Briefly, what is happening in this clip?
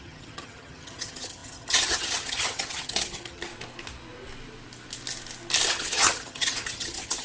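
Foil trading-card packs of 2021 Bowman Sapphire being torn open one after another.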